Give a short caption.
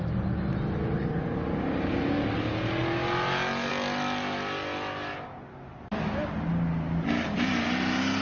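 Car engines accelerating hard past the roadside, one car after another, with abrupt breaks between them. Each pull climbs in pitch and drops back at the shifts. The first car is a Ford Mustang convertible revving as it pulls away.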